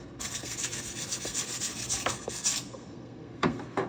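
Wire brush scrubbing a fresh weld on stainless steel in quick back-and-forth strokes, stopping about three seconds in, followed by two sharp knocks.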